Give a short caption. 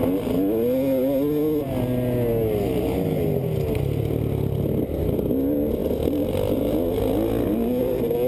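Dirt bike engine heard from on board at racing speed, revving up and falling off again and again as the rider accelerates, shifts and brakes through the corners and straights.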